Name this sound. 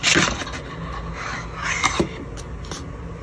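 gas stove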